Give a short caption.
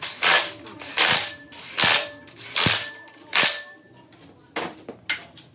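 Bolts on the engine's flywheel being run in with a tool.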